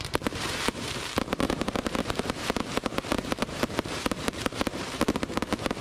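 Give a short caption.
Aerial fireworks display: a rapid, unbroken barrage of shell bursts and bangs.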